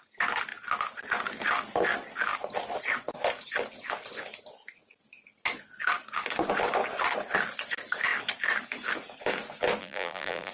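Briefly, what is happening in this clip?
Close-miked biting and chewing of ice.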